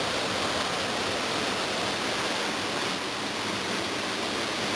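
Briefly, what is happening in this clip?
Waterfall pouring over rock into a pool.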